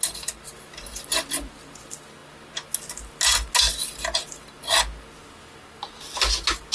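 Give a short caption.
Rusty steel parts of an SVT-40 rifle being handled and taken apart by hand: scattered small metallic clicks and clinks, with a few sharper knocks spread through.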